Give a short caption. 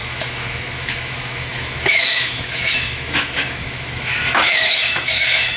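Pneumatic coil nail guns firing nails into wooden pallet boards, each shot a sharp crack with a short hiss of air.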